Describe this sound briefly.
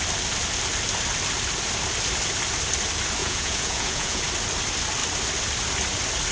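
Garden waterfall: a steady rush of falling water, even and unbroken.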